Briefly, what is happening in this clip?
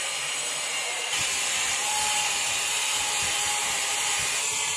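Bench grinder running with a buffing wheel while a steel sword blade is pressed against it and polished.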